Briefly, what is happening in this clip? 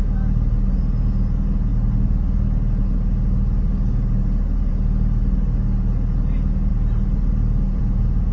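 A vehicle engine running at low revs, heard from inside the cab as a steady low rumble.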